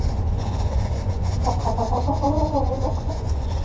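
Chickens clucking for a second or two about midway, over a light ticking and rattling of cracked corn being scooped and scattered on the coop floor.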